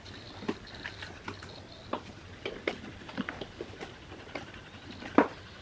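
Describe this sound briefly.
Hands handling parts inside an opened power amplifier: scattered light clicks and knocks as wires and connectors are moved.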